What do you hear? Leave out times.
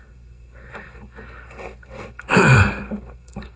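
A person breathing close to the microphone in soft puffs.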